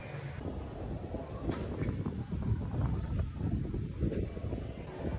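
Wind buffeting a phone microphone: a loud, uneven low rumble.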